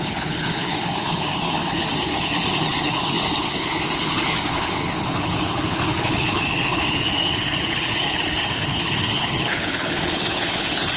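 Embraer EMB-120 Brasilia's turboprop engines running on the ground during a run-up after an engine change. A high turbine whine rises steadily in pitch for about six seconds as an engine spools up, then holds steady, over a constant low engine drone.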